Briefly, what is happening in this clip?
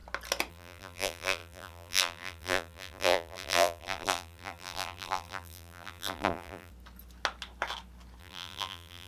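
A person eating a seafood boil close to the microphone: wet chewing and lip-smacking mixed with sharp cracks and crunches.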